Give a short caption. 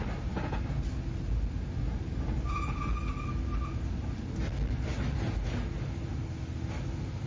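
Excavator's diesel engine running steadily, heard from inside the operator's cab as the arm and bucket move and the machine swings, with scattered knocks.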